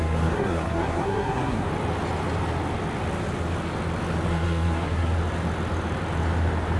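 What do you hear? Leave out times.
Motor vehicle engine running with a steady low hum over outdoor background noise.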